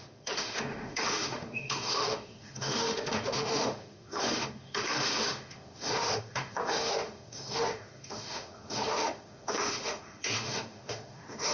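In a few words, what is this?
spatula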